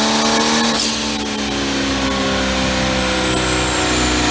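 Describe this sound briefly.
Turbocharged Dodge Ram diesel pickups at full throttle on a chassis dyno.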